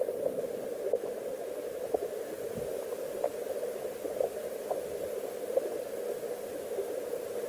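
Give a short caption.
Underwater ambience of a flowing shallow stream picked up by a submerged camera: a steady muffled rushing of the current. Scattered light clicks run through it.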